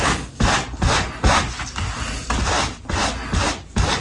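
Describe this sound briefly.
A cloth scrubbing back and forth over the thin base of a skin hair system, wiping off leftover adhesive residue.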